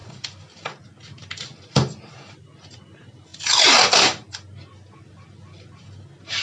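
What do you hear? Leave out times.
Paper masking tape being pulled off its roll and torn.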